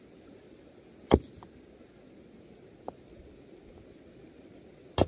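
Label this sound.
stream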